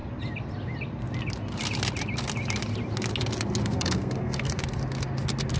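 A small bird chirping, a short call repeated about three times a second, for the first couple of seconds. From about one and a half seconds in, a run of sharp crackles as the plastic candy bag is handled, over a steady low hum.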